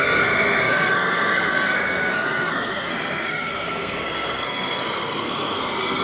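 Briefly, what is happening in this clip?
Xicoy X45 model jet turbine in a Freewing F-22 running at low power while taxiing.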